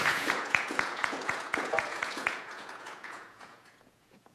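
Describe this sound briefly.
Audience applauding.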